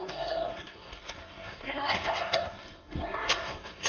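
A child makes three short wordless vocal sounds that glide up and down in pitch, the first falling. Wrapping paper and tissue crinkle and rustle as they are pulled open.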